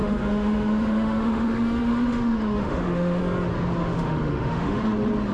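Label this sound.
car engine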